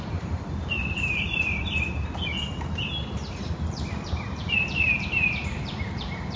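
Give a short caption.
A songbird singing outdoors.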